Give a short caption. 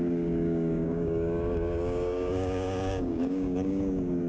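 Onboard sound of a Ducati Panigale V4 road bike's V4 engine lapping a track at speed.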